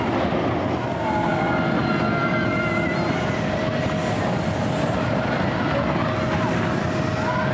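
Zierer Force Two steel roller coaster train running along its track: a steady rumble of wheels on steel rail, with a thin steady whine.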